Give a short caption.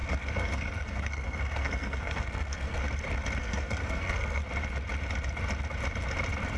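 360 sprint car's V8 engine running hard at racing speed on a dirt oval, heard from the cockpit. The sound is loud and steady throughout, with a heavy low drone.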